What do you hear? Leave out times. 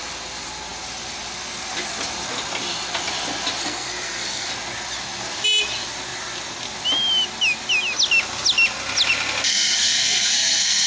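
Volvo EW145B wheeled excavator working at a distance with a steady low engine hum, under bird chirps that sweep down in pitch.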